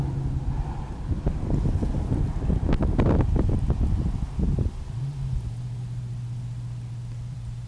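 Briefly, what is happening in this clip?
Wind gusting against the microphone in irregular low rumbles.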